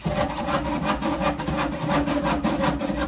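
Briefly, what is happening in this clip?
Jeweler's saw blade cutting sheet metal held in a rotating clamp: quick, even back-and-forth strokes that rasp.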